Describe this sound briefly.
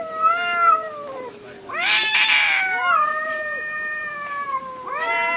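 Domestic cats yowling at each other in a stand-off: three long, wavering wails that bend in pitch and slowly sag.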